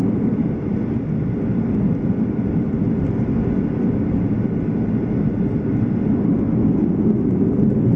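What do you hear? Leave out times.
Boeing 737-800 cabin noise during the takeoff roll, heard from a rear window seat behind the wing.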